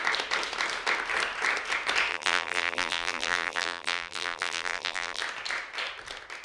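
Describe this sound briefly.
A small audience applauding.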